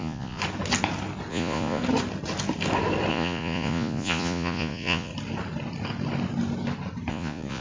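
Close-up eating sounds of a person slurping and chewing instant fried noodles: wet mouth smacks and slurps with scattered short clicks.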